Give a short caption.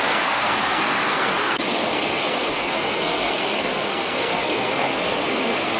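Loud, steady rush of water gushing out of a canal outlet and churning white in the channel below.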